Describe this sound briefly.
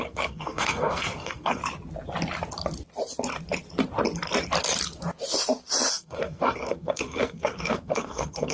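Close-miked eating sounds of spicy instant noodles with melted cheese and a cheese-stuffed block of luncheon meat: chewing and biting in dense, quick clicks.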